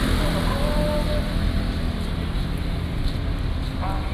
Xinying Rd., Magong City - The entrance to the market
The entrance to the market, the fish market
22 October 2014, 06:22